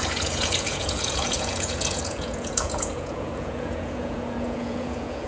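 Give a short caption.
Water poured from a large plastic water jug into a saucepan of thick tomato sauce, a steady splashing stream.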